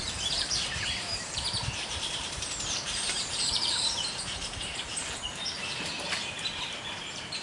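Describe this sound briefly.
Small songbirds, chichiguaos and Madame Sagá (village weavers), chirping and chattering over one another in bursts that come and go.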